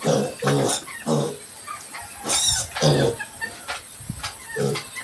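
Mini piglets grunting, a series of short low calls repeated several times, with a brief higher squeak about two and a half seconds in.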